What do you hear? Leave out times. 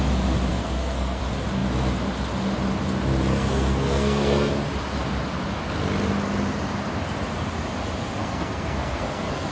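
Steady road traffic on a busy multi-lane street below, with the mixed noise of car and motorbike engines and tyres.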